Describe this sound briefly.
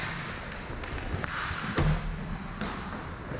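Steady noisy din of a youth game in progress, with a few thuds scattered through it.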